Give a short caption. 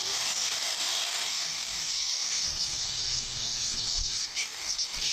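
Angle grinder starting up and cutting through a steel tube, a steady loud grinding hiss with the motor's pitch sagging and recovering several times as the disc is pressed into the cut and eased off.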